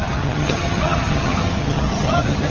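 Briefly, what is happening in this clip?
Fire truck engine revving.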